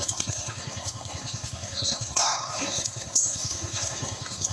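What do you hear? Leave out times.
An engine idling steadily close by, a low even thrum, under the soft wet squelch of gram-flour batter being mixed by hand in a steel bowl.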